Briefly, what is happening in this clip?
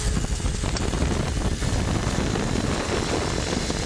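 Riga-13 moped's small two-stroke engine running while under way, mixed with heavy wind noise on the microphone.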